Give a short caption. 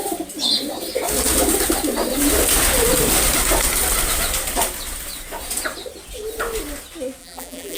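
Pigeons cooing over and over, faint, with stretches of rumbling, rustling handling noise in between.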